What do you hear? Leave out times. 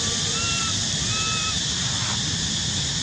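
Outdoor forest ambience: a steady high-pitched insect drone, with a few short faint whistled calls, three or four in two groups early on and a pair later, and some brief rustles and clicks of dry leaves.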